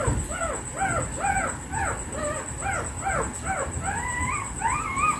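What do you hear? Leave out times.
Newborn puppies whining and squealing.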